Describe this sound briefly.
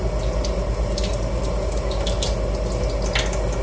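Kitchen faucet running into a sink as seeds from a roasted poblano pepper are rinsed off, with a few small splashes.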